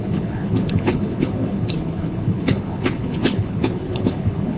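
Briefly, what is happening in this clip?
Eating and drinking sounds: irregular wet mouth clicks and smacks from chewing a fried pakora and sipping tea from a mug, over a faint steady background hum.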